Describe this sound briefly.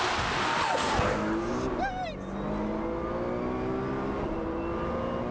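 Heavily modified 2008 Nissan GT-R R35's V6 under hard acceleration, its note climbing through the gears and dipping briefly at each upshift.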